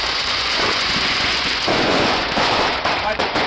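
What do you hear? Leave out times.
Pyrotechnic fireworks display: a dense, continuous barrage of launches, bangs and crackling from shells and comets being fired, loud throughout.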